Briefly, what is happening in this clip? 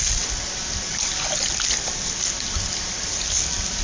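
Water splashing and sloshing around a large dog's legs as it wades through shallow creek water, in irregular short splashes.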